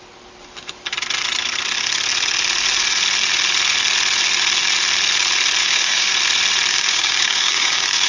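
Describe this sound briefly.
Small handmade DC motor running off a 1.5 V AA battery with a fast, even rattling buzz.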